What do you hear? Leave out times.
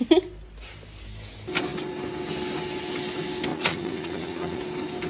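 Office printer running while printing worksheets: a steady hum.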